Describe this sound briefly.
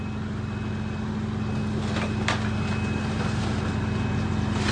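Flatbed truck's diesel engine idling steadily, with a few knocks and handling noises over it.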